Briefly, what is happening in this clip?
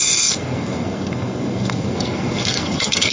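Aerosol spray paint can spraying in a series of short hissing bursts.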